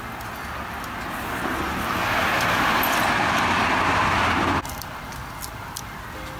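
A car driving past, its tyre and engine noise growing louder over about three seconds, then cut off abruptly a little past the middle.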